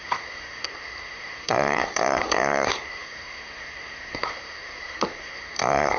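Hakko FR-300 desoldering gun's built-in vacuum pump buzzing in short bursts as the trigger is pulled, sucking molten solder from a resistor's joints. There are three quick bursts about one and a half seconds in and more starting near the end, with a few faint clicks in between.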